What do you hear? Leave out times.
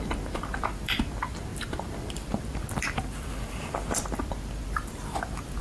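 Biting and chewing a frozen fruit ice pop: irregular sharp crunches of ice between the teeth and chewing sounds, spaced out over the whole stretch.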